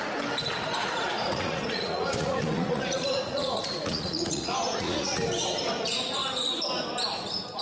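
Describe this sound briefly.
Basketball being dribbled and bounced on a wooden gym floor during a game, with players' voices calling out, all echoing in a large hall.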